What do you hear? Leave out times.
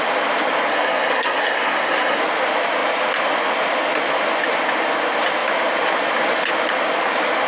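About ten sharp clicks and knocks at irregular times.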